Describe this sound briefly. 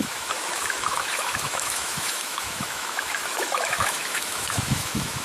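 Canoe being paddled on calm water: paddle strokes pulling through the water and dripping, with a few soft knocks.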